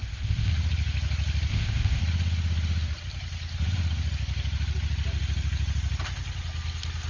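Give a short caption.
Side-by-side UTV engine running at low revs as the machine crawls down a rock ledge.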